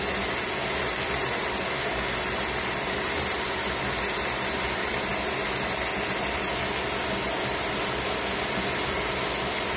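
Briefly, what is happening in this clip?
Chicken thigh sizzling in a stainless steel frying pan, a steady sizzle from the bubbling fat and juices around the meat.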